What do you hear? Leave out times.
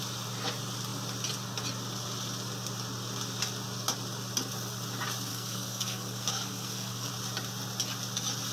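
Pieces of pork frying in hot oil in a wok, sizzling steadily, with a spatula scraping and clicking against the pan as they are stirred. The sound starts abruptly a moment in.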